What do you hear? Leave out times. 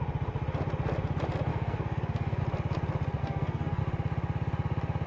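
Small motorcycle engine running at a steady speed while riding.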